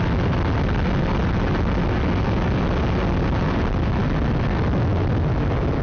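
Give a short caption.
Loud wind rush buffeting the microphone of a TVS Apache RR 310 at around 150 km/h, with the bike's single-cylinder engine running flat out underneath.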